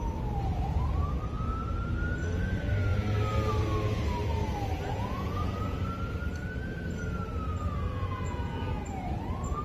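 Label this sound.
siren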